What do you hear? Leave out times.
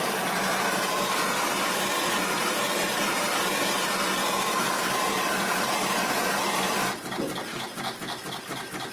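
A handheld gas torch hisses steadily as it heats a homemade Stirling engine.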